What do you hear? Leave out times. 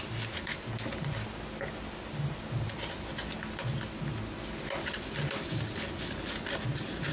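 Paper dollar bills rustling and crinkling as they are counted, folded and slid into a paper envelope, with many short sharp clicks and taps scattered throughout.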